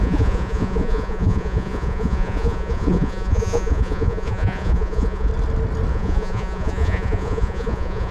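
Riding a bicycle along a paved path: wind rumbles on the microphone, with a steady whine that holds one pitch throughout.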